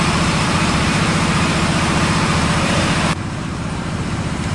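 An engine running steadily with an even low pulse, under outdoor hiss. The whole sound drops abruptly in level a little over three seconds in.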